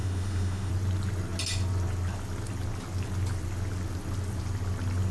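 Beef curry with potatoes simmering in a frying pan, its thick gravy bubbling with small pops over a steady low hum. One brief sharp sound about one and a half seconds in.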